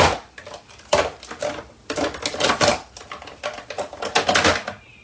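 Craft paint bottles knocking and clacking together as they are rummaged through by hand: a run of irregular sharp clacks, with a short pause near the end.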